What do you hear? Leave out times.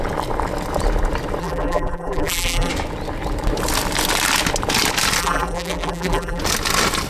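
Instant ramen being made in a collapsible electric kettle: water pouring and heating, with the noodle packet rustling.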